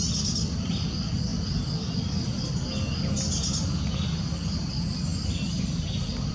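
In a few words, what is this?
insects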